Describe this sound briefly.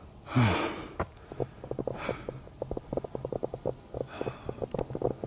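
A person breathing hard while moving.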